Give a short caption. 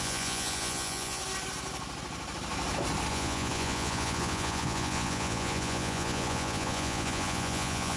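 Homemade bandsaw mill running steadily while its blade rips a teak plank lengthwise into battens.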